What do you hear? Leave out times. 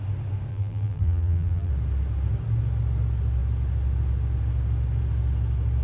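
Heesen superyacht's engines rumbling at low speed while it manoeuvres stern-first to moor.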